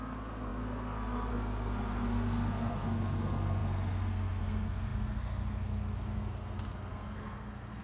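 A road vehicle passing: a low engine drone that builds to its loudest around three to four seconds in, then slowly fades.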